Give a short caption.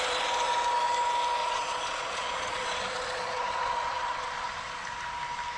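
HO scale model train running on the layout.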